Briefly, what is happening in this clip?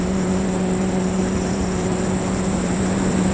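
E-flite Apprentice S RC trainer plane in flight, heard from on board: its electric brushless motor and propeller drone steadily with a high whine over it, the pitch shifting slightly with throttle. Air rushes over the airframe.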